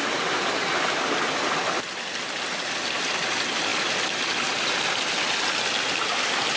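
Steady rushing noise of running water, dipping slightly about a third of the way in.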